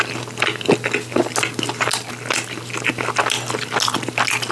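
A person chewing a bite of thin-crust pizza, with crisp, irregular crunches of the crust about one or two a second.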